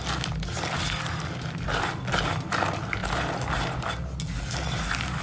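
A silicone spatula folding chopped candied pecans through a syrupy filling in a mixing bowl: irregular scraping and small clicks of nuts against the bowl, over a steady low hum.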